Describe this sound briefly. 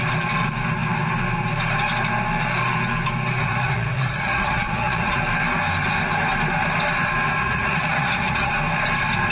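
Hot hatch race car's engine heard from inside the stripped-out cabin, running at steady moderate revs with road and wind noise.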